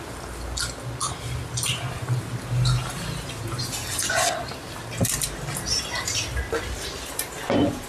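Eating of Maggi instant noodles: scattered chewing, slurping and small wet sounds, with cutlery clicking on plates and one sharp, loud knock about seven and a half seconds in.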